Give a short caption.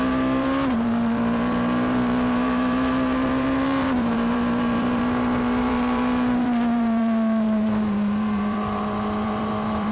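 F2 single-seater racing car engine at high revs, heard onboard with wind rush: the note climbs and steps down at upshifts early on, holds steady along a straight.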